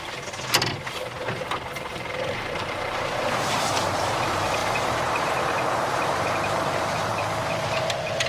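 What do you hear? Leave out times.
Vehicle engine running steadily as it drives a rough, snowy mountain track, with scattered knocks and rattles from the bumpy ride.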